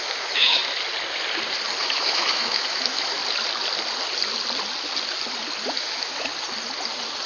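River water flowing: a steady sound of running water.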